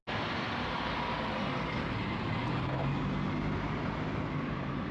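Street traffic noise: a car drives past, a steady rush of tyre and engine noise with a low engine hum strongest a little past the middle. There is a brief cut to silence just after the start.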